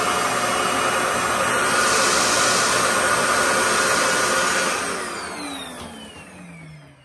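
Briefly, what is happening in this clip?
RevAir reverse-air hair dryer running, its suction fan drawing hair through the wand: a steady rushing with several steady whining tones.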